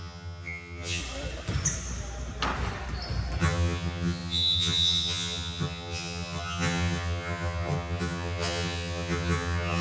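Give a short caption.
Basketball dribbled and bouncing on a hardwood gym floor during a game, with several brief high sneaker squeaks and players' voices, echoing in a large hall.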